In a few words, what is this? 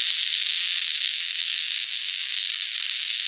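welding arc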